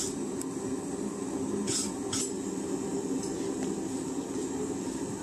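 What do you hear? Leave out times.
Steady roar of a blacksmith's forge running. Hammer blows on hot steel at the anvil come over it.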